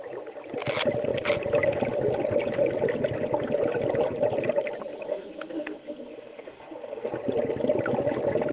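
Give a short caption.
Scuba diver breathing through a regulator underwater.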